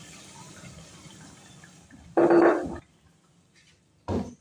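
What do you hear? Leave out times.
Water poured from a glass jug into a pan of fried meat and masala.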